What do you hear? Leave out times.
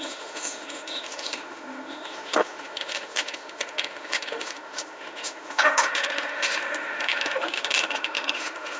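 Clicks, taps and rattles of small plastic and metal parts being handled while an electric kettle's base is taken apart: the clear plastic lamp cover, the connector block and its wiring, with pliers.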